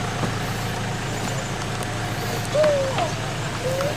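A steady low mechanical hum, like an engine running, with two short rising-and-falling voice-like sounds about three and four seconds in.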